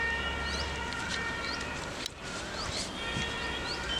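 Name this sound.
siren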